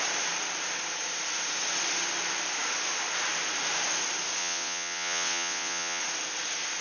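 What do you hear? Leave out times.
Industrial plastic crusher running loud and steady while TV housing shells are fed to it and crushed, a dense unbroken noise with a faint low hum beneath it.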